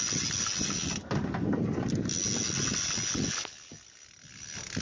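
Fishing reel being cranked: a fast run of ratcheting mechanical clicks as line is wound in on a hooked fish, breaking off about three and a half seconds in and starting again near the end.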